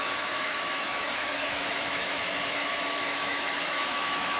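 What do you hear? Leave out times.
Hair dryer blowing steadily, used to dry a dog after its bath.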